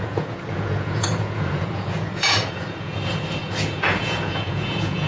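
A few clinks of a metal fork against a ceramic plate. The loudest comes about two and a half seconds in, with a brief ring after it, and another about four seconds in, over a low steady hum.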